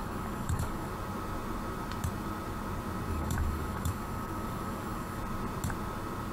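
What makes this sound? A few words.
computer mouse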